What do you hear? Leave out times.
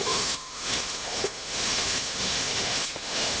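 Sliced onions sizzling as they are pushed into hot frying oil, with a wooden spoon knocking and scraping across a plastic chopping board.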